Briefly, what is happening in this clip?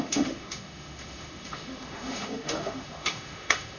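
A stirring utensil clicking and knocking against a steel wok as pork in a thick marinade is mixed.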